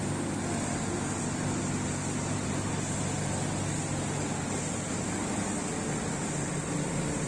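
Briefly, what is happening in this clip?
Generator set running steadily on test: a Mercedes-Benz diesel engine driving an ADK 50 kVA three-phase single-bearing alternator.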